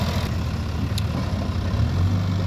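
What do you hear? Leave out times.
Backhoe loader's diesel engine running steadily with a deep, even hum. Its tone shifts abruptly several times, and there is a brief burst of louder clatter a little after the midpoint.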